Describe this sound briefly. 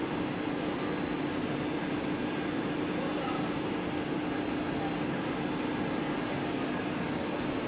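PVC garden-hose extrusion line running: a steady machine drone with a constant low hum from its electric motors and fans.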